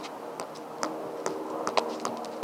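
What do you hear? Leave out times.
Football bouncing off a player's head during header juggling.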